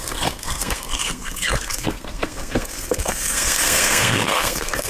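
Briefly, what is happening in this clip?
Close-miked biting and chewing of soft, snow-like ice: a continuous run of crisp crunches.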